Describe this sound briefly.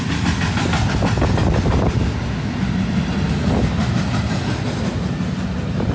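Double-stack intermodal freight cars rolling past on steel wheels.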